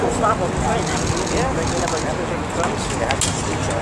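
Several sharp smacks of baseballs off bats and into leather gloves during infield fielding practice, the loudest about three and a half seconds in, over indistinct voices of players talking on the field.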